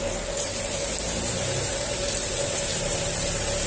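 Steady rain falling on trees and grass, a continuous hiss with a faint steady hum underneath and a couple of light ticks.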